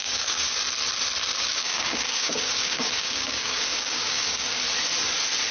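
Freshly added chopped onions sizzling steadily in hot oil in a nonstick frying pan, stirred with a wooden spatula that knocks against the pan a few times between about one and a half and three seconds in.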